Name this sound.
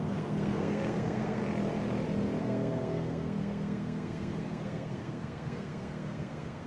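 engine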